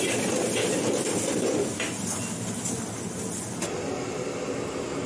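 Stir-frying in a wok: a metal spatula scraping and tossing filling against the pan, loud for about two seconds, then fading. From about three and a half seconds in, a steady kitchen hum.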